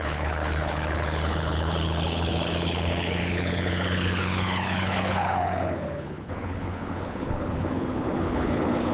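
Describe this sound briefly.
Diesel farm tractors, among them an MB trac and a Fendt, driving past one after another with their engines running.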